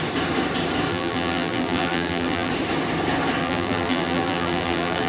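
Milky vermicelli pudding simmering in a pan on the stove, a steady hissing rush, with a slotted spatula stirring and scraping through it.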